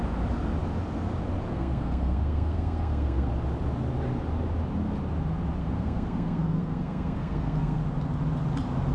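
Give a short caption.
Downtown street traffic: vehicle engines running and passing.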